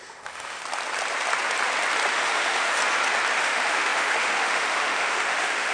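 Audience applauding, swelling over about the first second and then holding steady.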